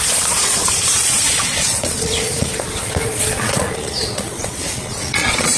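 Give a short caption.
Water poured into a hot iron wok of oil-fried moong dal.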